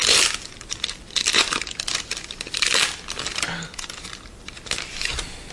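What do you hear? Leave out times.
A foil trading-card pack wrapper being torn open and crinkled by gloved hands: a run of crackling, rustling noise with a few sharp rips.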